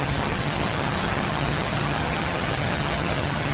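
Steady rushing noise of falling water, with a faint tick now and then.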